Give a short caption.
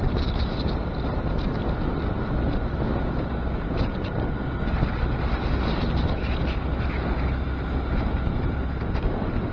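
Steady wind roar buffeting an action camera's microphone while riding a 2021 Honda Grom, with the bike's single-cylinder engine running as a drone underneath.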